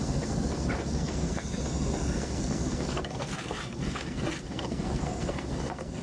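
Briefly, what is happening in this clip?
Steam launch's coal-fired boiler and steam engine running.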